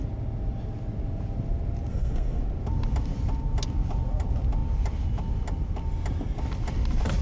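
Car running at low speed, heard inside the cabin as a steady low rumble of engine and road noise. About three seconds in, a regular ticking starts at about three ticks a second, with a few sharper clicks near the end.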